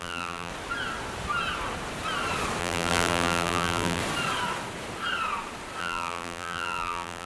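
Ocean surf washing and breaking, swelling loudest about three seconds in. Short falling cries repeat about once a second over it.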